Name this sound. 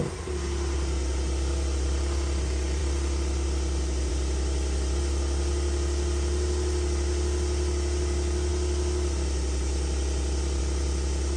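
car engine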